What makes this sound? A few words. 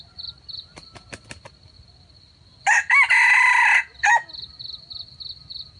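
rooster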